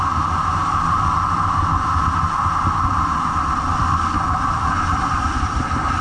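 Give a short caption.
Snowboard running fast over packed snow with wind rushing over a GoPro's microphone: a loud, steady rush and rumble.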